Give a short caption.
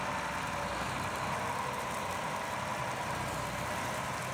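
A large farm tractor's diesel engine runs steadily, with a constant whine above the engine hum.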